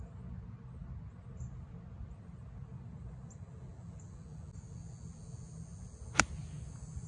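A golf iron striking the ball in a full swing: one sharp crack about six and a half seconds in. Faint high-pitched insect chirping and a steady low rumble sit underneath.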